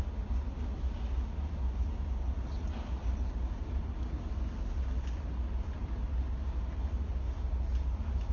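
Steady low rumble of a vehicle in motion, with an even noise over it and no separate events.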